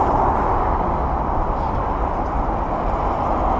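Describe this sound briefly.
Steady city traffic noise from passing cars, mixed with a low wind rumble on the microphone, as an electric scooter rolls slowly over the asphalt.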